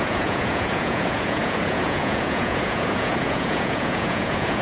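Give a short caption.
Steady rush of whitewater from a rocky mountain creek and waterfall.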